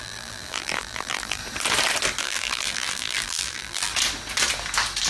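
A baking soda packet crinkling as it is handled and opened, in an irregular run of sharp rustles and crackles.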